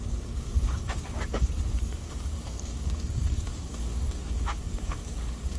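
Meat cooking on a smoking grill grate, crackling faintly, with a few sharp pops scattered through, over a steady low rumble.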